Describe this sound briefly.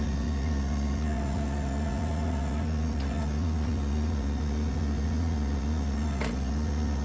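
Kubota BX23S tractor-loader-backhoe's three-cylinder diesel engine running steadily while its backhoe digs out a tree stump.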